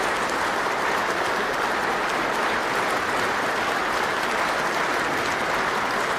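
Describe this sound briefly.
A large assembly applauding.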